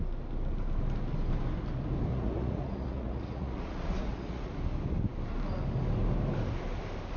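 Catamaran river ferry's engines running steadily while it sits berthed at the pontoon, with wind buffeting the microphone.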